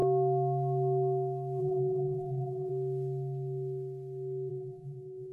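Large bronze singing bowl ringing out after a single strike, a low deep tone with a few higher overtones, fading slowly with a gentle wavering in loudness.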